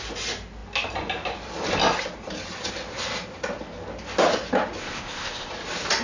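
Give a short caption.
Lamp parts being handled in a white foam packaging tray: irregular scraping and rubbing with light clattering knocks as pieces are moved about and lifted out.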